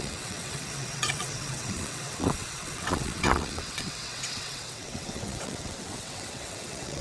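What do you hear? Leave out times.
A heavy log being moved onto a portable band sawmill's steel bed.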